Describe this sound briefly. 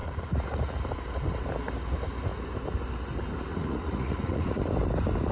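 Sutphen SL100 aerial ladder fire truck's diesel engine running as the truck drives slowly past and turns.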